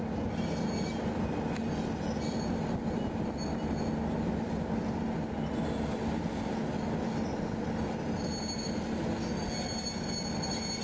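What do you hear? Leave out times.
Kirow KRC1200 railway crane and its wagon rolling slowly along the track: a steady low engine drone and rumble, with the steel wheels squealing on the rails.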